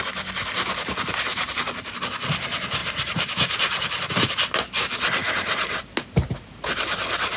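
Ink blending tool rubbed over a stencil on textured paper, pushing ink through in quick, even strokes: a faint, fast, rhythmic scrubbing. A single sharp click about four and a half seconds in.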